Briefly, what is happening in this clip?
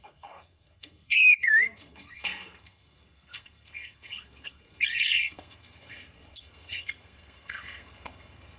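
Caged kasu-kasu songbird calling in a lively bout.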